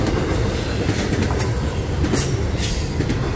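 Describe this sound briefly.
Freight train cars rolling past with a steady low rumble and wheels clattering over the rail joints.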